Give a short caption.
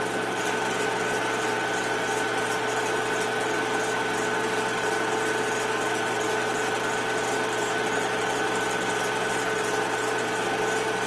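Film projector running: a steady mechanical whir with a constant high hum.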